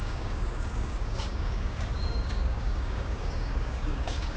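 Steady low rumble of outdoor background noise, with a few faint clicks and a brief faint high tone.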